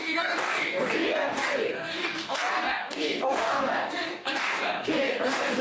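Hands clapping while voices sing over it without instruments.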